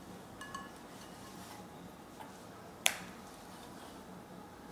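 Kitchen knife scoring a pomfret on a wooden cutting board. A faint metallic ping comes about a second in, and a sharp click of the blade against the board about three seconds in, over a steady low hum.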